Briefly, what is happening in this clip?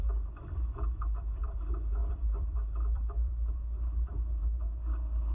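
Wind buffeting the microphone of a camera mounted on a Nacra Infusion F18 catamaran sailing fast, over the constant rush and splash of water along its hulls.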